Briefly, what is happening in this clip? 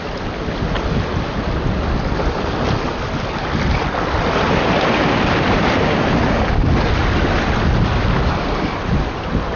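Small waves washing and splashing against shoreline rocks, with wind buffeting the microphone.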